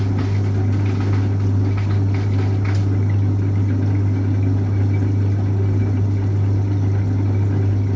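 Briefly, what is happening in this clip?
Beko BKY 2317 B washing machine starting to move water, with the drum at rest.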